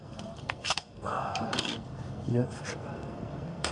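Small parts of a fire piston being handled on a wooden tabletop: a few light clicks and taps, with a short scraping rub about one and a half seconds in.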